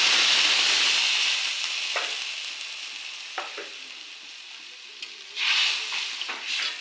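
Water hitting hot oil and fried spiced potatoes in a metal karai, hissing and sizzling loudly at first and slowly dying down to a gentler sizzle. A steel spatula clicks against the pan a few times, and the sizzle swells again briefly near the end as the curry is stirred.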